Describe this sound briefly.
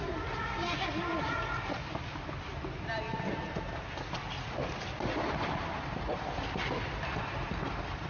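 Tennis balls struck by children's rackets and bouncing on the court: scattered sharp knocks at irregular intervals.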